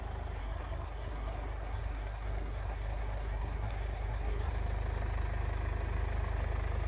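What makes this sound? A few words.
van engine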